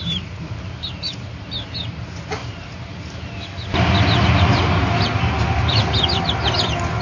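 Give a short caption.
Young chicks peeping.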